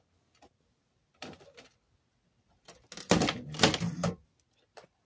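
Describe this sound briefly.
Scattered clicks and knocks of hands pulling wires and plastic connectors on a flat-screen TV's metal chassis.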